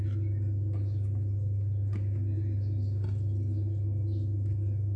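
A steady low hum, with a few faint light taps as vegetable pieces are set into a glass roasting dish.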